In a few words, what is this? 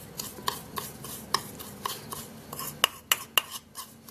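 spoon stirring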